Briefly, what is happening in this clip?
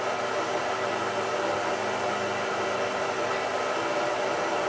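Steady background hiss with a faint hum running through it, unchanging and without distinct events.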